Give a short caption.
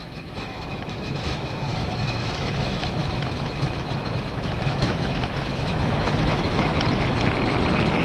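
Wheeled summer bobsled rolling down the track.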